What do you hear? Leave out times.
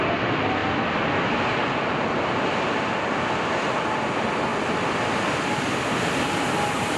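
Irkut MC-21-300 airliner's turbofan engines running at high power during a high-speed run through standing water on the runway, a loud steady rush mixed with the hiss of spray thrown up by the wheels.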